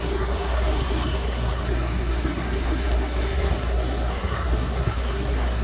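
Alternator test rig running, spinning a 300 A extreme-output alternator: a loud, steady low drone with no change in speed.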